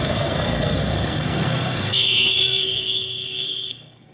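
Mahindra XUV500 SUV pulling away with its engine running. About two seconds in, a car horn sounds and is held for over a second, before the sound cuts off near the end.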